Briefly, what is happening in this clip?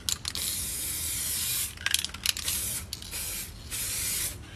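Aerosol spray paint can hissing in repeated bursts as enamel is sprayed on.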